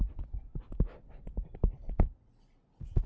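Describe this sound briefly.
Stylus tapping and stroking on a tablet screen: a rapid, irregular run of low knocks and ticks.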